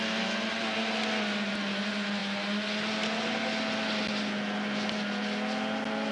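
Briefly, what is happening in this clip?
Ski-Doo Bravo snowmobile two-stroke engines revving hard, the pitch rising and falling again and again.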